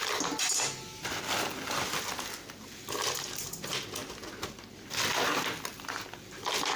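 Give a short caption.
Orchid bark chunks crunching and rustling as hands pack them around the roots in a cut-down plastic bottle pot, the thin plastic crinkling under the fingers. The sound comes in irregular crackling and scraping bursts.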